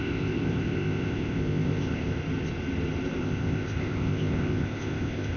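Cabin noise inside a Boeing 737-800 taxiing at low thrust: a steady low rumble and hum from its CFM56-7B turbofan engines.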